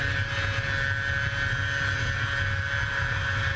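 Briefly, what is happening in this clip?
1981 Arctic Cat El Tigre 6000 snowmobile's 500cc two-stroke engine running at steady high revs under full race throttle.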